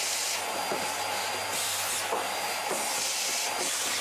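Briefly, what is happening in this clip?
Vacuum cleaner running with its hose nozzle sucking debris out of the slotted plastic cowl air-intake grille below a car's windscreen. The rushing hiss brightens and dulls several times as the nozzle works over the slots, with a faint thin whistle on top.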